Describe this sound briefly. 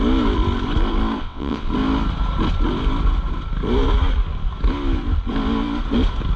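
Off-road dirt bike engine being ridden hard, revving up and falling back over and over as the throttle is opened and chopped, over a heavy low rumble.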